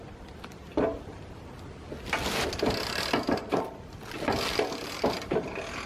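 Hand winch being cranked in first gear, its ratchet and gears clicking in quick uneven runs as it drags a cedar log up the ramps by rope. A few separate knocks come first, and the clicking thickens from about the middle on.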